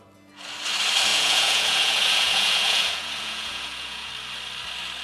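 Kitchen robot's blades spinning at high speed, grinding crisp dehydrated black olives into powder. The loud grinding starts about a second in and after a few seconds drops to a lower, steadier whir.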